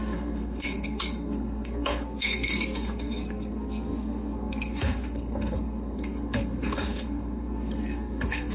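Scattered light clinks and taps of a metal fork against a glass pickle jar and the food processor bowl as pickles are fished out and dropped in.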